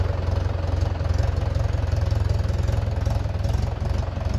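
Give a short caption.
Mahindra Yuvo 585 4WD tractor's 50 HP DI diesel engine running steadily under load, hauling a loaded trolley through mud.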